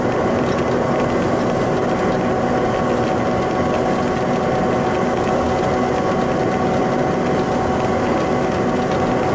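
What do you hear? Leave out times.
Detroit Diesel Series 60 EGR inline-six diesel engine of an MCI D4500 coach, running steadily at an unchanging pitch.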